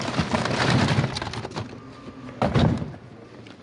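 Plastic display cases and packaged model cars crackling and clattering against one another as they are rummaged through in a cardboard box. A single louder knock comes a little under three seconds in.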